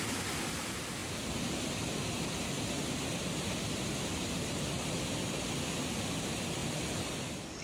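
Rushing stream water tumbling over a rocky cascade, a steady wash of whitewater noise. It dips briefly near the end, then a short sharp sound breaks in.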